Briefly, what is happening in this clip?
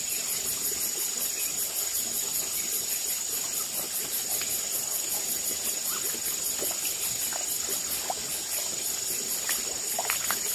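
Insects shrilling steadily: a fast, high pulsing chirp over a constant high whine.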